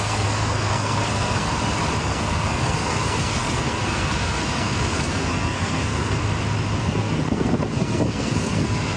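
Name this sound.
diesel locomotive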